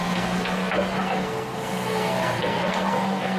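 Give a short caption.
Hitachi EX120 hydraulic excavator working, its diesel engine running steadily under load. A higher whine rises and falls several times as the machine digs and swings, and sharp metallic clanks sound now and then, several of them in all.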